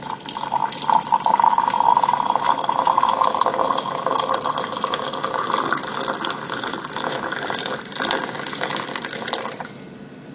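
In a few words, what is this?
pouring liquid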